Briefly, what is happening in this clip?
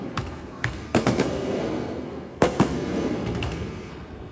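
Aerial firework shells bursting overhead.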